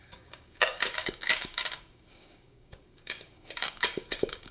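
Whole roasted coffee beans crunching and cracking under the base of a stainless steel pot pressed and twisted directly on them, with light metallic clatter from the pot. It comes in two bursts of grinding strokes, each lasting a second or so, with a pause between.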